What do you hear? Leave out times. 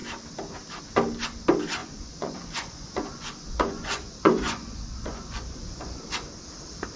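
A putty knife scraping and clicking as polyester body filler is scooped off a plastic mixing board and spread over dents on a steel engine lid.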